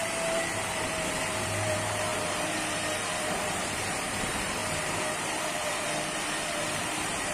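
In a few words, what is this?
angle grinder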